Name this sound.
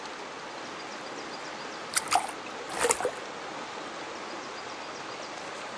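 stream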